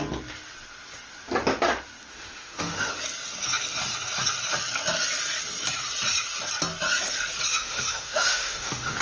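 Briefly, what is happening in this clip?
Chopped onion frying in olive oil in a stainless steel saucepan, sizzling as a metal spoon stirs it, scraping and clinking against the pan.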